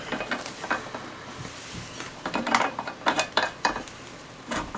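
Light clicks and taps of a resin 3D printer's resin vat being fitted, its thumb screws turned in by hand to hold it in place. Scattered short clicks, bunched together in the middle.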